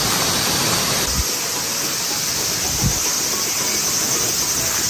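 Summer forest ambience: a steady high drone of insects over a soft hiss, with two dull thumps about a second and a half and three seconds in.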